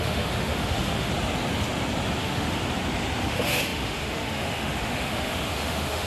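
Atlantic surf breaking and washing up a sandy beach: a steady noise with a heavy low rumble. A short hiss comes just before three and a half seconds in.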